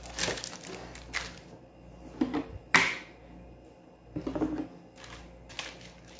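Scattered crinkles and rustles of baking paper lining a round pizza pan, with soft pats as hands press and flatten a ball of pizza dough. The sharpest crackle comes about three seconds in.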